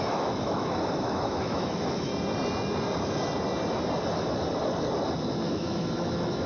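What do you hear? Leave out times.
Electric radio-controlled foam glider in flight: the brushless motor and propeller whine, rising and falling slowly in pitch with the throttle, over a steady rushing noise.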